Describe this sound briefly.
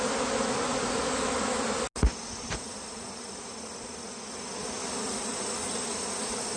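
A swarm of honeybees in flight: the steady hum of thousands of bees leaving their hives together. The colony is swarming because, the beekeeper believes, a new queen has emerged.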